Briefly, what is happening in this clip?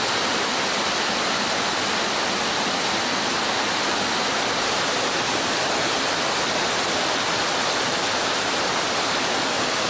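Steady rush of whitewater pouring over waterfalls and rock cascades on a steep creek.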